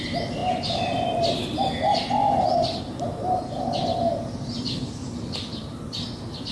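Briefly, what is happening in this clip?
A dove cooing over and over in short runs of low coos. Faint chirps of small birds sound behind it.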